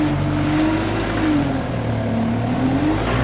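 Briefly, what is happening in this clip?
Ford Mondeo engine running with a failing power steering pump giving a steady pitched whine.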